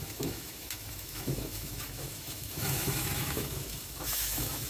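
Jerk chicken sizzling on the grate of a charcoal barbecue grill, with a few sharp clicks, the loudest near the end.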